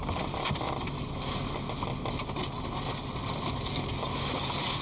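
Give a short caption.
Steady road and engine noise inside a moving car's cabin, with a few light clicks.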